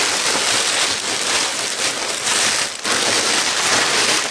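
Clear plastic packaging bag crinkling and rustling in irregular swells as a snowmobile bib is pulled out of it.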